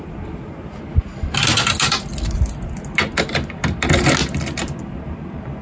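Key on a small key ring rattling and clicking as it is worked in the front-door lock of a Juggler pachislot machine, in two bursts of metallic clicks after a single thump. The door is stiff to open and close.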